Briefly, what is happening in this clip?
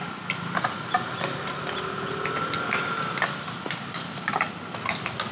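Field hockey sticks striking balls during practice drills: many sharp, irregular, distant clacks.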